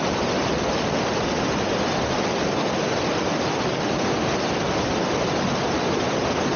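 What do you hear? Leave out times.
Waterfall.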